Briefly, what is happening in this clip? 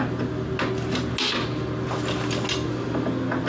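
Metal paramotor frame tubes and fittings clinking and knocking together as they are handled and fitted, in irregular clatters, over a steady low hum.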